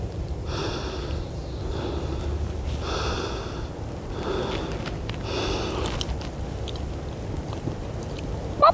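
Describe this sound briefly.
Wild turkey gobbler giving one loud, close rattling gobble.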